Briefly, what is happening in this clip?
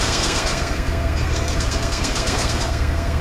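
Steady low drone of the M.V. John Hamilton Gray ferry's engines heard on board.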